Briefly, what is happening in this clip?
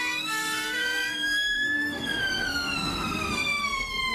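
Fire engine siren cycling through its modes.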